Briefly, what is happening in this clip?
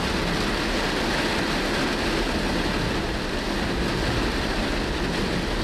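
Heavy rain falling on a moving car and its tyres hissing on the flooded road, heard from inside the car as a steady noise with a low rumble underneath.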